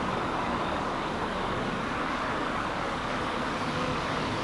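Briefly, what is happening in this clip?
Steady outdoor noise of passing road traffic.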